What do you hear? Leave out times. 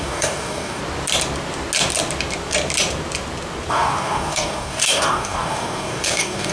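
Budgerigar pecking with its beak: scattered sharp clicks and taps, some in quick clusters.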